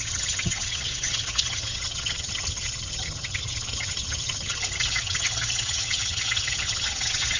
Via O. Caosi, Serra De Conti AN, Italia - Gutter water flowing, pigeons, still quarreling couple
Sony Dr 100
Serra De Conti AN, Italy, 26 May, ~16:00